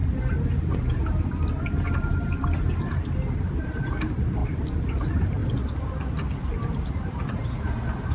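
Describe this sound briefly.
Rainwater dripping: many small drops tap and plink irregularly over a soft steady patter of falling rain.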